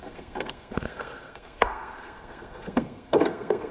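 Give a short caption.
Hands refitting the plastic air intake duct on a Mercedes CLK 230 Kompressor's air filter housing.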